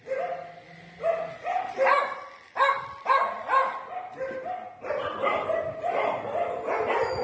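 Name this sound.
dog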